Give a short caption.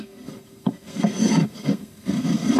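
Close handling noise: a plastic hand mirror knocking and scraping against the recording device.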